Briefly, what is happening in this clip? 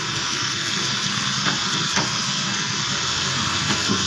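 Kobelco SK200 hydraulic excavator's diesel engine running steadily under load as the machine digs, swings and scrapes earth, with a few sharp knocks and clatter from the bucket and dirt.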